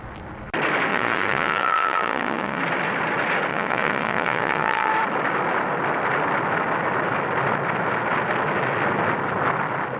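A dull, steady roar from an archival war-footage soundtrack. It starts suddenly about half a second in and carries on, with a couple of brief faint tones in it.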